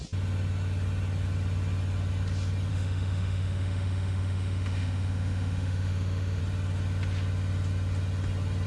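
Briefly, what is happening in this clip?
Cab noise inside a 1977 Airstream Argosy motorhome at steady cruising speed: an even engine drone under road noise.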